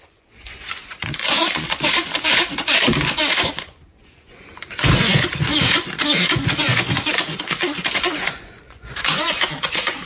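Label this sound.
spray bottle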